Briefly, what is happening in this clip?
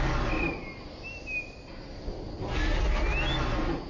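A bird's short rising chirp, repeated again and again over a steady rushing noise.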